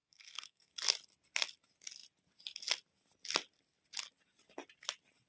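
Crisp crust of a baked baguette crackling as fingers press and squeeze it: short, dry crackles about twice a second, turning into a denser, fuller crunch near the end.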